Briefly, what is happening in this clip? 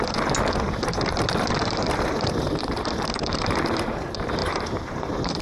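Downhill mountain bike ridden fast over a dirt and loose-rock trail.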